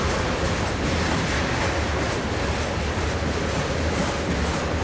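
Norfolk Southern freight cars (tank cars, then covered hoppers) rolling past: a steady rumble of steel wheels on rail, with faint irregular clicks from the wheels running over the track.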